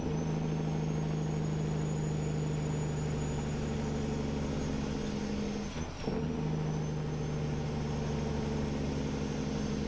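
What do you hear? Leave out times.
Straight-piped Caterpillar 3406 diesel heard from inside the truck's cab, running under load with a high turbo whistle that rises and dips with it. The engine note breaks off several times as gears are changed on the 13-speed manual.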